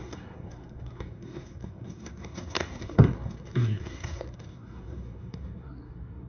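Hands handling a cardboard smartwatch box and its plastic packaging: light scrapes and crinkles, with a few sharp knocks a little after two and a half seconds in, the second of them the loudest.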